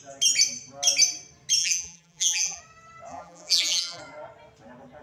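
Caged lovebird calling: five short, harsh, high chirps at a steady beat about two-thirds of a second apart, then a longer call about three and a half seconds in.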